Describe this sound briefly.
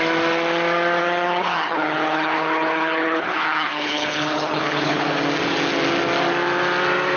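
Several historic single-seater formula racing cars accelerating hard at high revs. Their engine notes climb in pitch and drop back at each upshift, several times over, with more than one engine heard at once.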